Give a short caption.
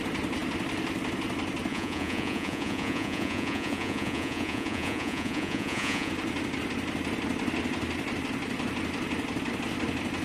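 Small stationary diesel engine driving a concrete hoist winch, running steadily.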